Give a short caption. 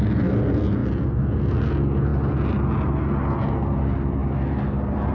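Aircraft engine sound: a steady droning engine with a pitched hum.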